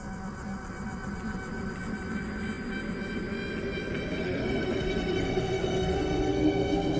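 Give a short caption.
A soundtrack drone of many layered, held tones over a low rumble, swelling steadily louder.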